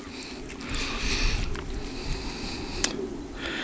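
Wind rumbling unevenly on the microphone over a steady hiss, with a single faint click about three seconds in.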